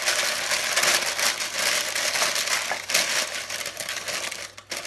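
Parchment paper crinkling and rustling as hands press and fold it into a glass bowl, dying away near the end.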